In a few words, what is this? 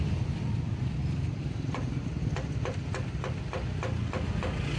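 cleaver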